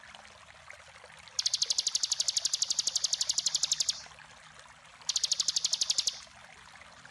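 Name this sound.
prinia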